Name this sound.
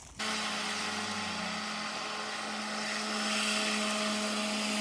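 lawn mower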